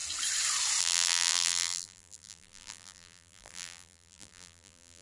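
Dry split lentils poured into a steel bowl of water, a rushing hiss of grains striking the water for about two seconds, then a few faint ticks.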